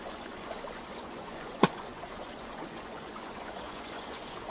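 A single sharp computer-mouse click about two seconds in, over a steady background hiss of room and microphone noise.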